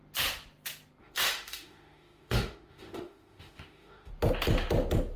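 Sharp fastening strikes as a door seal strip is tacked along a door jamb: three single hits about a second apart, then a quick run of taps near the end.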